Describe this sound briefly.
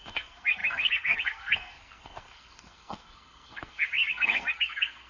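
Songbird singing.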